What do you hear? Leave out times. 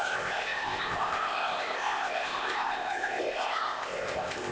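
Crowd of fight spectators shouting and cheering, many voices overlapping.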